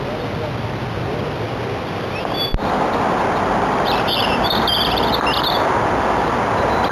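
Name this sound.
bird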